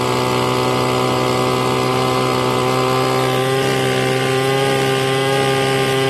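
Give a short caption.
Titan strimmer multi-tool's small two-stroke petrol engine idling with a rhythmic beat.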